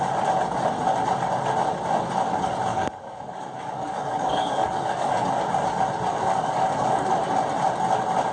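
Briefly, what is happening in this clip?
A steady machine drone with a constant hum, like a motor running.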